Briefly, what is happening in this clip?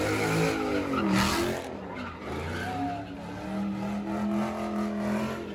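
Car engine revving up and down over and over, with tyres skidding and squealing, as at a street takeover.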